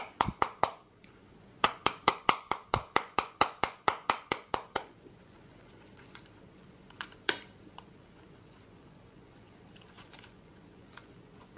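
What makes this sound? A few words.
spoon tapping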